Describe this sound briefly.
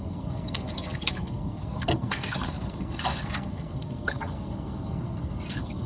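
Water dripping and splashing off a gill net as it is hauled in by hand, with scattered short clicks and splashes over a steady low rumble.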